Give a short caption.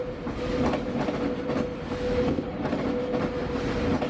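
Electric passenger trains moving on station tracks.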